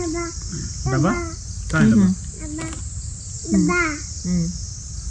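A steady, high-pitched insect chorus at dusk, with short snatches of voice breaking in over it several times.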